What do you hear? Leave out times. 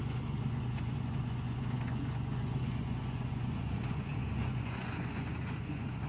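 Tractor diesel engine running steadily at constant speed, driving a hydraulic earth auger that is boring a post hole into the soil.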